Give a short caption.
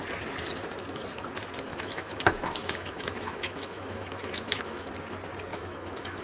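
People biting and chewing crispy KFC Spicy Smoky Crunch fried chicken: irregular crunches and wet mouth clicks.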